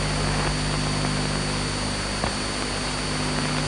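Steady background hiss with a low hum and a thin high whine, the noise floor of an old film soundtrack, with one faint click about two and a half seconds in.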